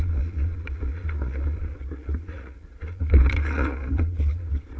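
Wind rumbling on the bike-mounted GoPro microphone while a mountain bike rolls over a dirt trail covered in dry leaves, with scattered crackles and rattles from the tyres and bike. The noise grows busier about three seconds in.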